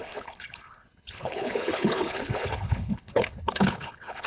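Water splashing and trickling as a bintol crab lift net is pulled up through shallow creek water, with water streaming off the mesh and a few sharper splashes near the end.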